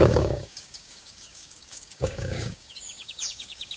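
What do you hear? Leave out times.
Lions fighting, snarling and growling.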